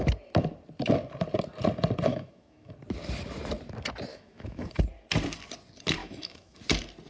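Small toys knocking and tapping on a wooden tabletop as they are moved about, a string of irregular knocks with handling rustle between them.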